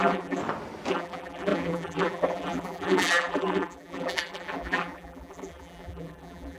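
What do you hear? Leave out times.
Knocks and clicks of a Hatfield .410 single-shot break-open shotgun being handled between shots: the action broken open, the shell changed and the gun closed.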